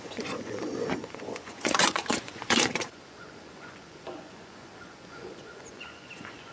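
A quick run of loud knocks and rattles, as things are bumped and handled inside the boat, about one and a half to two and a half seconds in; then low background.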